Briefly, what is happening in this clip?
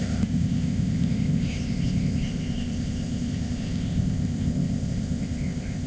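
Kawasaki Ninja 500R's parallel-twin engine running steadily at low revs as the bike rolls slowly.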